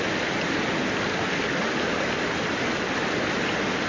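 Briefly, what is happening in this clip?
Shallow stream running over stones: a steady rush of water that holds at one level throughout.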